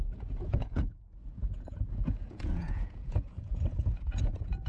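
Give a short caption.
Gloved hands rummaging through household rubbish in a bin: paper, plastic and cardboard rustling, with knocks as items are shifted. A heavy low rumble runs underneath.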